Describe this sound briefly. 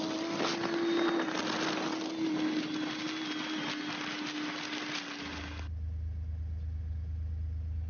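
Side-by-side UTV driving fast along a dirt ranch track: a steady whine over constant rattling and clatter.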